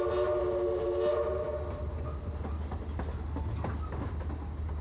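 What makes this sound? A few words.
steam whistle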